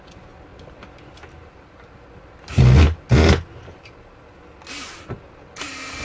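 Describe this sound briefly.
Corded electric screwdriver running in short bursts as it drives the small screws of a laptop CPU fan and heatsink assembly.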